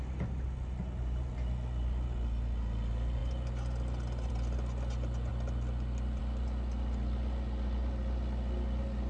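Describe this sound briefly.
Diesel engine of heavy earthmoving machinery running steadily under load.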